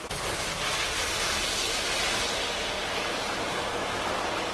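Steady rushing hiss and low rumble of wind on the microphone outdoors, starting abruptly a moment in.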